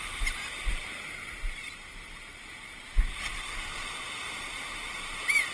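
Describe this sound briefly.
Wind buffeting a camera microphone in a series of low thumps over the steady wash of ocean surf on a beach.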